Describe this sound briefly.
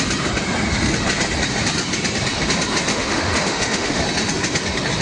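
Freight train's covered hoppers and tank cars rolling past: a steady rumble of steel wheels on rail, laced with quick clicks as the wheels cross rail joints.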